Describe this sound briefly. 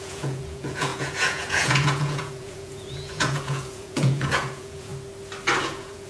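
Kitchen knife cutting through stacked ham slices, the blade scraping and knocking on a cutting board in irregular strokes. A faint steady hum runs underneath.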